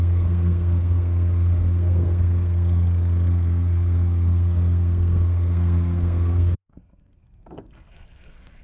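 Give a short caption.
Small boat outboard motor running at a steady speed with an even hum that does not change pitch.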